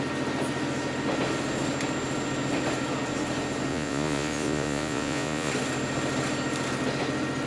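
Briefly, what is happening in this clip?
Diesel railcar running at speed, heard from inside the carriage: a steady engine drone over the even rumble of wheels on rail, with a few faint clicks from rail joints.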